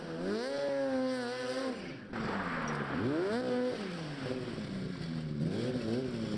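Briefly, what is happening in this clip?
Drift trike's 600cc two-stroke snowmobile engine revving hard, its pitch rising and falling over and over as the rider works the throttle through a slide.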